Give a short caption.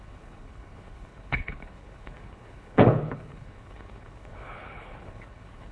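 Knives and forks clinking and tapping on china plates during a meal.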